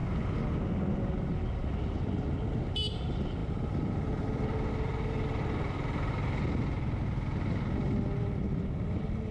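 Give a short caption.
Motorcycle engine running steadily while riding, with road and wind noise, heard from a camera on the rider's helmet.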